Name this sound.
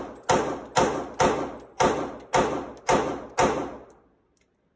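pistol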